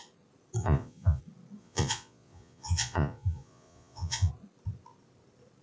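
Computer mouse clicking several times, about once a second, some clicks in quick pairs.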